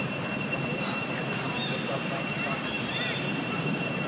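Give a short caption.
Outdoor ambience: a steady high-pitched whine over a constant hiss.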